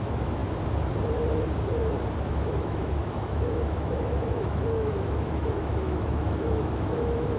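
A dove cooing: a steady run of short, low notes repeated about once or twice a second, over a low wind rumble.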